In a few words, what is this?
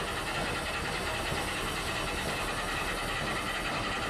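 steam locomotive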